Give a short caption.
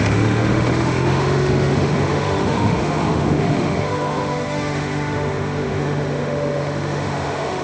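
Golf cart's swapped-in two-stroke engine running under way, its pitch rising and falling as it revs.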